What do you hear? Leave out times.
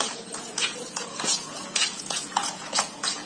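Metal fork stirring a wet mix of mashed tofu, sardine and raw egg in a plastic bowl.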